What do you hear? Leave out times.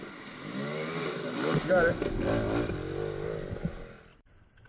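Enduro dirt bike engine revving up and down as the bike splashes through a rocky creek.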